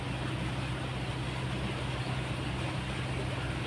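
Steady low mechanical hum, like an engine running at a constant speed, under a faint even hiss of background noise.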